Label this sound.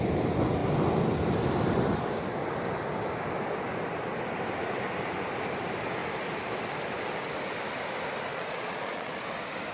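surf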